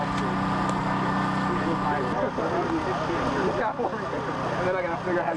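An engine running steadily with a low hum under background talk; the hum drops down about two seconds in.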